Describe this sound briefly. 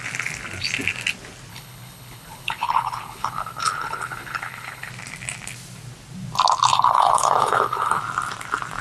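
Hot tea poured from a metal kettle into glass cups, one glass after another.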